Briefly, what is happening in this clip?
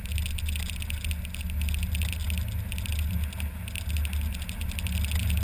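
Mazda MX-5 Miata's inline-four driving at a steady pace with the top down: engine drone mixed with road and wind rumble heard in the open cockpit. Its strength rises and falls a little.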